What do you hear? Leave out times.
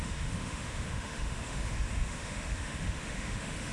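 Rough surf breaking and washing up a sandy beach in a strong wind, with wind buffeting the microphone.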